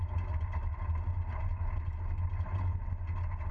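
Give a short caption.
Unpowered soapbox cart coasting downhill on an asphalt road, heard from on board: a steady rush of wind buffeting the microphone and rolling rumble from the wheels on the road, with a constant whine in it.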